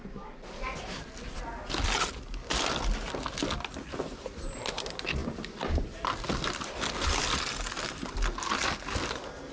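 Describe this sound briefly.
Household items being handled and rummaged through, giving scattered clicks, knocks and rustling, with indistinct voices in the background.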